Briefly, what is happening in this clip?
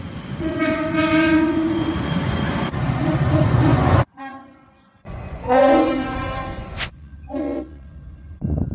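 Train horns sounding in a string of separate clips.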